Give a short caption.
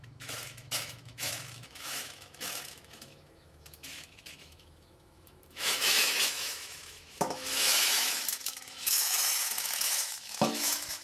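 Dry grain tossed and shaken on a large metal tray in quick repeated throws, each one a sharp rattle of kernels hitting the metal.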